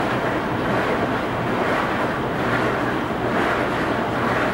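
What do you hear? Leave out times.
Steady background hiss with a faint low hum: room tone, with no distinct events.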